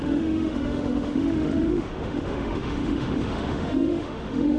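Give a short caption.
Dirt bike engine running hard on a trail ride, revving up and dropping back again and again as the throttle is opened and chopped.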